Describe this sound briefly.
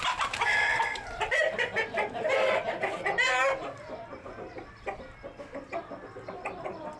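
Game chickens (Pakistani and Thai cross-bred fowl) calling in two bouts of rapid, broken calls.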